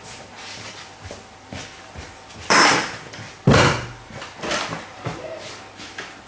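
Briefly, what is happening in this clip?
Knocks and bangs of classroom chairs and a desk: a few small knocks.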